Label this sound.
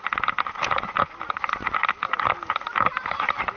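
bicycle freehub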